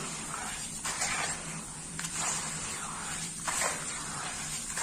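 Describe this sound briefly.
Hands squishing and squeezing wet sand-and-cement mud in a metal pan, with irregular wet squelches and crumbling clumps.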